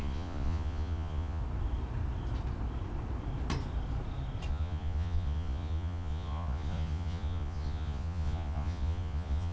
wooden walls atmosphere, italian neighbors, bicyclist outside, night crickets, passers by